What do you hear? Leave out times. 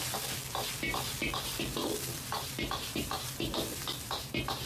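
Cabbage and green vegetables sizzling in a wok over a high gas flame, with a metal ladle clattering against the wok as they are stirred and tossed. Clattering alone comes first.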